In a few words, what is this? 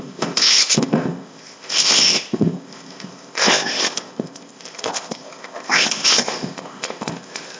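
scrap metal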